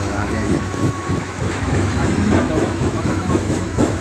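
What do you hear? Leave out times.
Vehicle engine running at low speed with a steady low hum as it wades slowly through floodwater, with water sloshing around it.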